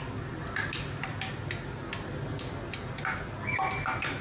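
Pan of hot cooking oil at medium heat giving sparse faint ticks and pops over a low hiss, with a brief thin tone near the end.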